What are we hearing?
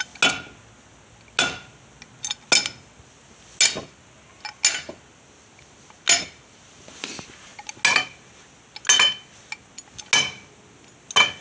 Sound effects > Objects / House appliances
wrench impacts
Hitting an object with a pipe wrench. Recorded with my phone.
clang, clank, impact, metal, metallic, pipe-wrench, tool, tools, wrench